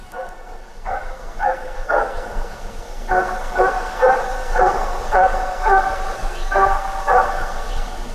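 A dog barking in a steady run of about a dozen short, clear barks, roughly two a second, with a brief break about two and a half seconds in; the barking stops near the end.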